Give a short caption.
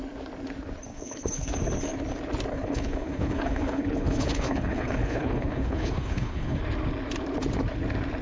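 Mountain bike rolling fast down a dry dirt singletrack: tyres rumbling over dirt and rocks, the bike rattling with scattered clicks, under a steady hum and wind on the handlebar-mounted microphone.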